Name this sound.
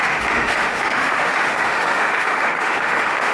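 applause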